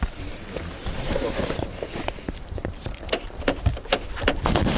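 Clicks, knocks and rustling of people climbing out of a car, the door open and a bag and the camera being handled, with a louder rustling burst near the end.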